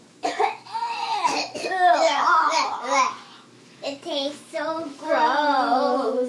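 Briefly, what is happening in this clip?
A young girl singing without clear words in two long, wavering phrases.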